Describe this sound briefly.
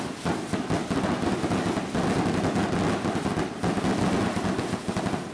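Dense, unbroken barrage of firework rockets going off.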